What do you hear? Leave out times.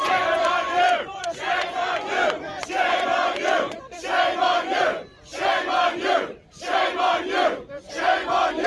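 A crowd of protesters shouting a short chant over and over in unison.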